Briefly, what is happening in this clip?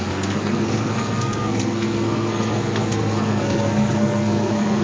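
Cat D5 bulldozer's diesel engine running while the dozer works, heard from inside the cab.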